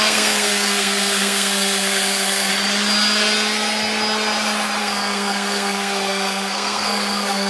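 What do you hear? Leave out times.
Electric random orbital sander running steadily against a carved wooden ball, a motor hum with a high whine over the rasp of the sanding pad. The pitch shifts slightly now and then.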